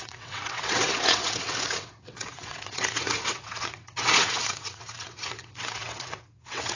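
Baking paper crinkling and rustling as it is worked around a rolled sponge cake and peeled off, in several spells with short pauses between them.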